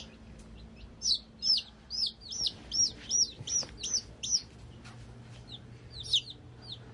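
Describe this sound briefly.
Baby chicks peeping loudly and insistently.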